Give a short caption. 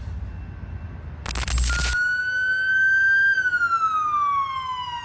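Low rumble.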